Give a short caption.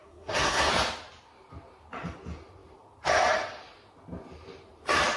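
Three short, breathy puffs of air from a person blowing.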